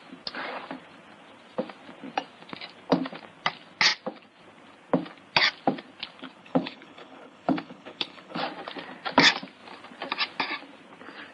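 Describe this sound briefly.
A man wolfing down a plate of beans: a spoon clinks and scrapes against the plate, with slurping and chewing, in quick irregular bursts.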